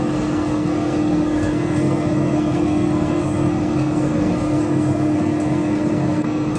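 Agaro air fryer oven running: the steady hum of its fan and motor, with one strong low tone over a even whir.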